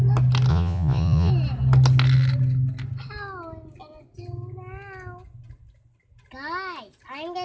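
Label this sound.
voice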